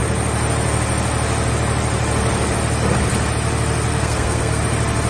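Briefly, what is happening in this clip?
Hydraulic power unit of a mobile car-shell baler running steadily under load, with a high whine over the drone.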